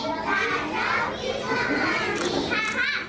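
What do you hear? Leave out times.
High voices of young children speaking their lines on stage, one after another in quick turns, over a steady low hum.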